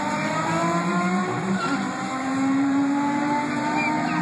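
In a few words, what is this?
race car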